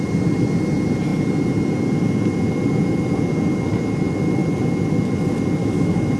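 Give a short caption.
Steady airliner cabin noise during the descent to land.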